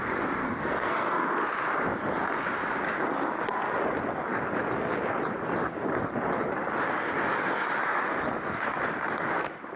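Ice hockey skate blades scraping and carving on rink ice, with scattered stick clicks. A sharp knock comes about three and a half seconds in and another near the end.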